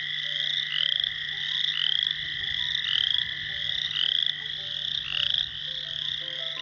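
Male western chorus frog (Pseudacris triseriata) calling: a series of short, rising, pulsed trills, about one a second. This is the advertisement call males give to attract mates.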